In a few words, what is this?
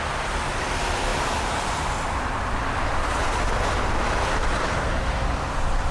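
traffic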